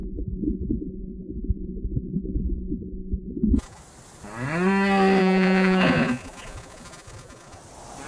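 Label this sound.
deer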